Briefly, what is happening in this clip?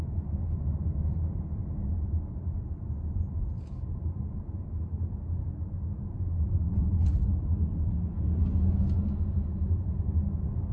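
In-cabin sound of a BMW X3 xDrive30d (G01) on the move: a steady low rumble of its 3.0-litre inline-six diesel and the tyres.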